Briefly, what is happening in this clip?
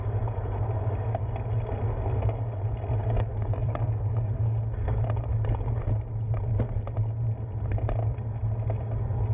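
Bicycle riding along a paved path, picked up by a handlebar-mounted GoPro: a steady low rumble of tyres rolling on asphalt and wind, with scattered clicks and knocks as the bike goes over bumps.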